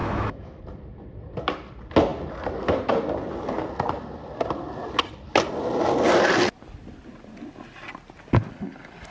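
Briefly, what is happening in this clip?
Skateboard wheels rolling on concrete in several stretches that start and stop abruptly, broken by many sharp clacks of the board popping, hitting and landing.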